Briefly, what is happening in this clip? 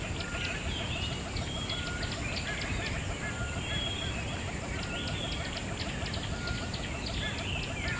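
Forest bird chorus: many birds chirping and calling over one another, with a fast trill underneath and a steady high hiss.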